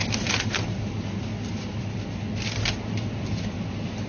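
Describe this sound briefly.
Steady low hum of supermarket refrigeration and air handling.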